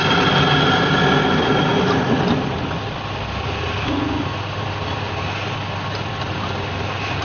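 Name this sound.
wood lathe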